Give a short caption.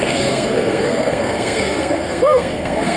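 Longboard wheels rolling over asphalt at speed, a steady rumble heard from a helmet-mounted camera.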